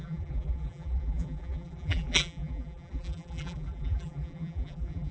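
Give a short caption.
Eating sounds.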